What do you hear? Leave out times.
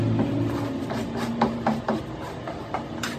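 Irregular rubbing and rustling with scattered sharp ticks and crackles: gloved hands working fibreglass cloth and plastic film over a wing's leading-edge mould during a wet epoxy layup.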